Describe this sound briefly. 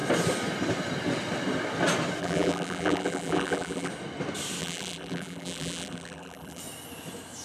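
NJ Transit commuter train's bi-level passenger cars rolling past close by, wheels clicking and clattering over the rail joints with occasional high-pitched wheel squeal.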